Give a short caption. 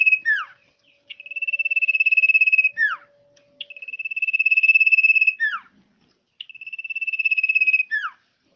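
Common iora (cipoh) singing loudly and persistently.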